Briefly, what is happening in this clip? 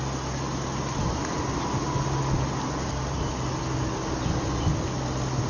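A small engine, likely a motor scooter's, idling steadily with a low, even hum.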